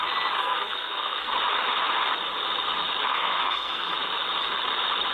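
Steady hiss of an open radio communications channel, band-limited like a comms feed, swelling and dipping slightly in level a few times.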